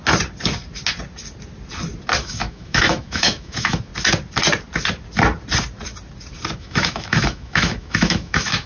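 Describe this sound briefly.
A deck of oracle cards being shuffled by hand.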